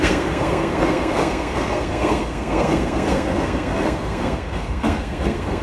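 Running noise inside an old-type JNR passenger coach on a locomotive-hauled train: a loud, steady rumble of wheels on rail, with a clack at the rail joints about once a second.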